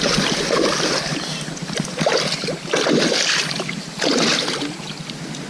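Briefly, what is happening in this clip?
A hooked sea trout thrashing and splashing at the surface of a shallow stream as it is drawn in and netted.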